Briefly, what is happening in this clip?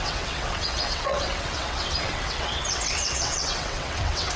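Songbirds singing over a steady rush of forest stream water.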